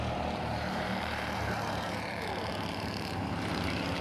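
Engines of small Bandolero race cars running on a short oval track, with rising and falling pitch slides about halfway through as the cars go through the turn.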